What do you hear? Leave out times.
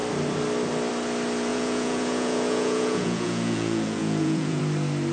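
Yamaha Y15ZR's 150 cc single-cylinder four-stroke engine, fitted with a Red Leo aftermarket exhaust and cam, running under load on a chassis dyno at high, steady revs.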